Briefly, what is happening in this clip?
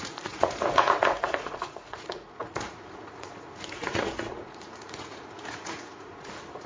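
Raw floured meatballs frying in butter in a nonstick frying pan.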